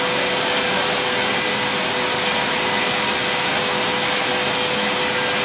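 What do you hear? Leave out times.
CNC wood machining center with HSD spindles running as it mills a wooden block: a steady loud rush of noise.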